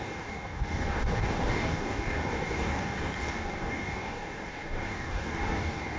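Wind rumbling on the microphone, with a stronger thump about a second in and a faint steady high tone underneath.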